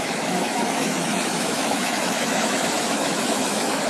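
Shallow stream running over rocks and stones in a riverbed: a steady rush of water.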